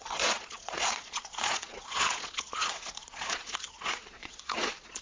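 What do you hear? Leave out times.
Someone biting and chewing hard candy.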